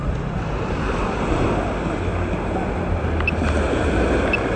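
Steady rushing of wind on the microphone at the seafront, with surf noise beneath it.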